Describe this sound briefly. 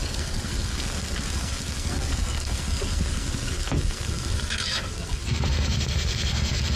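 Fish and greens sizzling as they fry in oil in a pan.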